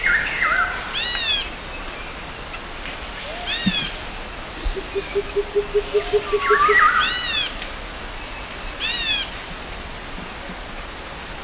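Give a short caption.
Wild birds calling outdoors.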